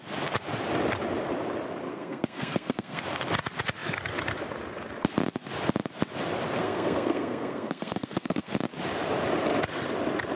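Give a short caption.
Aerial fireworks in a dense barrage: shells bursting in rapid succession.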